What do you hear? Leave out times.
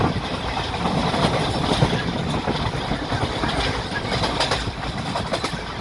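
Passenger train running, heard from aboard a coach: steady rumble and rattle of wheels on the track.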